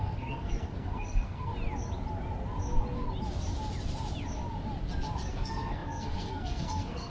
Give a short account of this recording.
Amanecer desde mi hogar en Taganga, gallos, loras y muchas otras aves